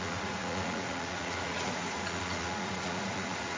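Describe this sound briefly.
Automatic liquid pouch packing machine running steadily as it fills and heat-seals PE film pouches: a constant mechanical hum with a regular low pulsing cycle and faint clicks.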